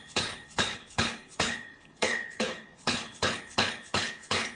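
A hammer repeatedly striking a steel engine stand: sharp knocks about three a second, with a brief pause near the middle, each with a short metallic ring. The blows knock the stand's mounting head into position while an engine is fitted onto it.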